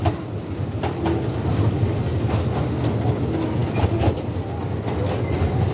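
Small museum ride train running on rails: a steady low rumble with irregular clicks and knocks from the wheels.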